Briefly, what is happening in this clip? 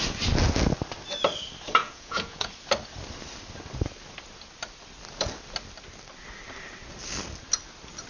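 Irregular clicks, clinks and knocks of bolts, tools and metal linkage parts being handled while the shift linkage is bolted back into the car.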